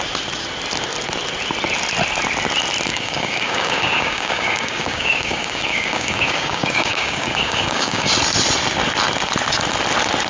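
Small fire of birch bark and kindling crackling faintly, with irregular small snaps and a couple of sharper pops about five and seven seconds in.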